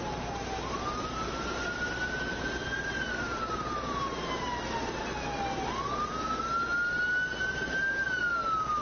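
Emergency vehicle siren in a slow wail, rising over about two seconds and falling over about three, going through about two cycles over a steady noisy background.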